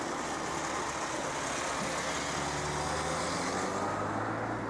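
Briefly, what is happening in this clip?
Cars driving over a road–rail level crossing and passing close by one after another, each swelling and fading.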